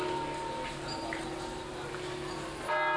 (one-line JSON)
{"title": "l'isle sur la sorgue, rue de la republic, church bells", "date": "2011-08-23 10:35:00", "description": "At the the weekly sunday market in one of the small alleys of the village. The noon church bells of the old cathedral.\ninternational village scapes - topographic field recordings and social ambiences", "latitude": "43.92", "longitude": "5.05", "altitude": "65", "timezone": "Europe/Paris"}